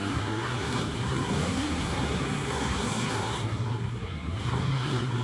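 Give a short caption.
Several compact demolition-derby car engines revving up and down at once, overlapping, with a few sharp crashes as the cars hit each other.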